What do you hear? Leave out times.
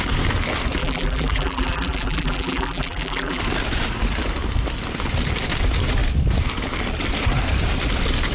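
Mountain bike rattling down a trail over wet roots and leaves: tyres running on dirt, with repeated sharp knocks and clatter from the bike.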